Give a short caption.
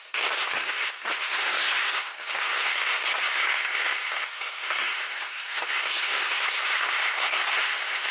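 Bubble wrap and plastic packaging crinkling and crackling as it is cut open and pulled apart by hand.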